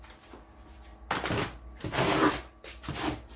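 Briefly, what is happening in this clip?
A couple of sharp knocks.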